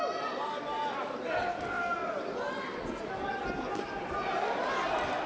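Arena crowd shouting encouragement to the kickboxers, many voices overlapping, with a few short sharp knocks among them.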